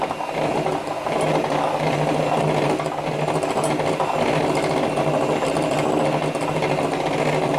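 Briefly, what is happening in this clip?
Handheld electric mixer running steadily, its beaters whisking raw eggs in a glass bowl.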